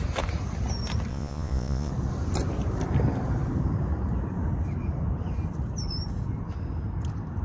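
Outdoor background: a steady low rumble with a few sharp handling clicks, and a bird chirping briefly about a second in and again about six seconds in.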